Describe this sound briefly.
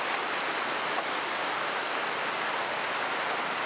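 Steady, loud rushing of a flood-swollen mountain river, its fast, churning water running over rocks.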